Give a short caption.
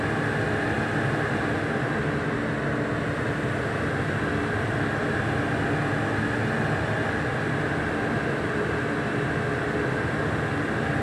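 Rover 2300's straight-six engine running steadily on a rolling-road dyno, mixed with the whir of the dyno's large cooling fan.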